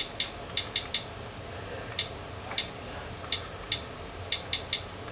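Typing on a smartphone's touchscreen keyboard: about sixteen short, light clicks in quick, uneven runs as the text is keyed in.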